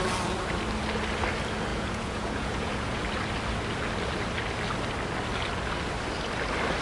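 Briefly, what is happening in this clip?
Steady outdoor wash of wind and small waves lapping along the lough shore.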